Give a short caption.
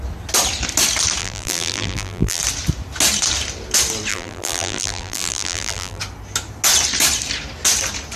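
Airgun Technology Vulcan PCP air rifle fired in rapid succession.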